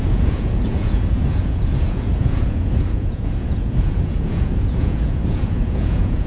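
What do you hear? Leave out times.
Freight train cars rolling past: a steady low rumble.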